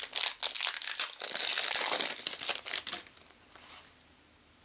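Plastic wrapper of a Panini Donruss basketball card pack crinkling and tearing as it is ripped open by hand, in quick rustling crackles that stop a little past three seconds in.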